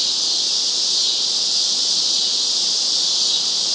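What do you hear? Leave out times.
Cicadas singing in a dense chorus.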